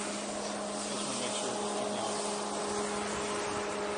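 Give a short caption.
Wind rushing over the camera microphone on a moving ski chairlift.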